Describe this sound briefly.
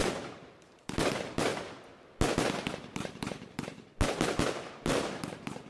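A 100-shot 25 mm fireworks cake firing shot after shot.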